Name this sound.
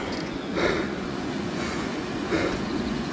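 birds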